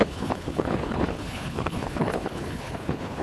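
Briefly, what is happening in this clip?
Wind buffeting the microphone of a camera riding on a moving bike, a gusty rumble with road noise beneath it.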